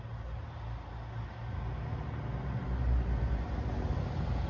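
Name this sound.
truck engine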